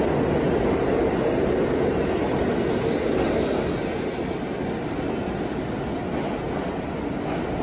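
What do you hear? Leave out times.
An R46 New York City subway train pulling into an underground station and running along the platform: a steady rumble of steel wheels on rail that eases a little as it slows, with a few clicks over rail joints.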